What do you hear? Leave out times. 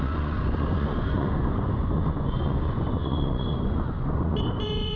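Motorcycle engine running and wind rush while riding through town traffic, with vehicle horns honking.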